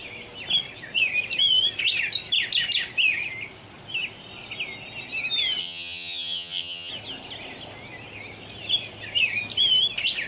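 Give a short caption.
Songbirds singing.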